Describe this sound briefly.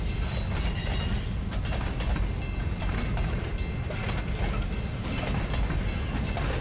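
Freight train of boxcars rolling past close by: a steady low rumble of the cars, with irregular clacks of the wheels over the rail joints and a couple of brief high squeals.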